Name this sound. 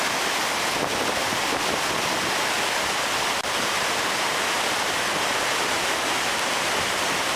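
rushing water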